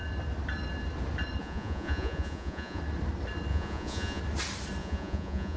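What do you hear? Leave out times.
A BNSF freight train approaching and passing, its two diesel locomotives running with a deep steady drone.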